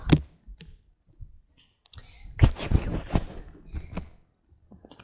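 Handling noise from a tablet being picked up and moved around: knocks and rubbing right on its microphone, with a sharp knock near the start and a louder run of bumps and rustling about two to four seconds in.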